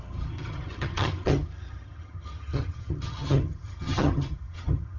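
A string of irregular knocks and thumps, hard objects bumped and set down while working at the benchtop; no power tool is running.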